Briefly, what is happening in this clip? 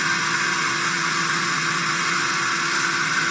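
Steady whirring hiss with a faint low hum underneath, unchanging throughout, with no distinct events.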